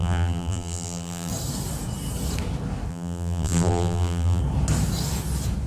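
A stylus knocking once, sharply, against an interactive display panel a little past halfway through, over a faint steady hum.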